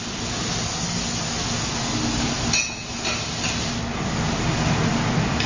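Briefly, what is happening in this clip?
Food sizzling on a hot teppanyaki steel griddle, with metal spatulas scraping, chopping and tapping on the plate in frequent sharp clicks.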